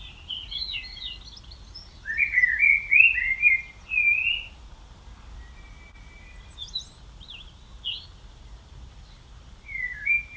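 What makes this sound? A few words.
bird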